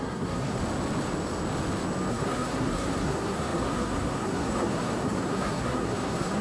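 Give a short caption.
RC model airplane's motor and propeller running in flight, heard from a camera on the plane: a steady whining tone under heavy wind noise on the microphone.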